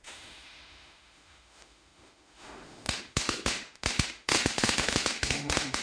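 A firework fuse catches with a click and hisses for a couple of seconds. Then firecrackers start going off: a few separate bangs, quickly building into a dense, rapid chain of cracks.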